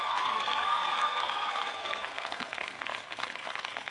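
Crowd applauding, many hands clapping, with held cheers over the first two seconds or so; the clapping thins a little toward the end.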